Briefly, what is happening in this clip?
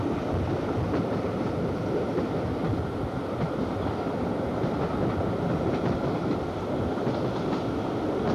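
Passenger train running along the line, heard from an open carriage window: a steady rumble of wheels on rail.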